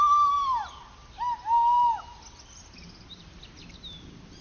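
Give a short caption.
A dog whining.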